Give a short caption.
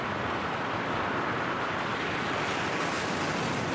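Steady rush of air on a skydiving camera's microphone during freefall: a continuous, even wind roar with no pauses.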